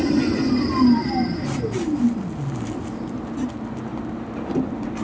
Soundscapes > Urban
final tram 25
finland, tram